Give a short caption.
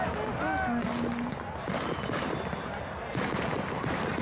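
Firework crackling.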